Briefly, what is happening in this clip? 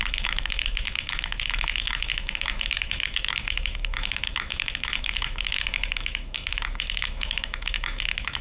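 Fast two-handed typing on a Zeta Hera mechanical keyboard with lubed Thicthock Marshmallow switches, an FR4 half-plate and GMK Bread ABS keycaps: a dense, even stream of keystrokes.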